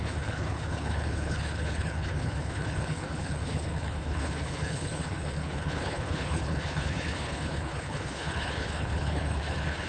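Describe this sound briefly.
Norfolk Southern intermodal freight train crossing a long concrete arch bridge: diesel locomotives running and the trailer-carrying cars rolling, a steady low rumble.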